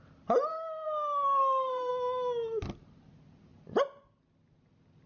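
A long, steady canine howl that sags slightly in pitch and cuts off abruptly after a little over two seconds, followed about a second later by one short rising yip.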